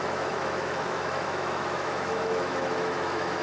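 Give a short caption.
DMG Mori CNC lathe making a finishing pass on the outside of a turned part.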